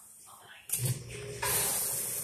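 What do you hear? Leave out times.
Domestic cat hissing at a hand reaching toward it.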